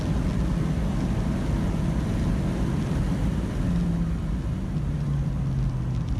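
Mazda MX-5 ND's 1.5-litre four-cylinder engine running hard at track speed, under heavy wind and road roar. Its note drops lower in the second half.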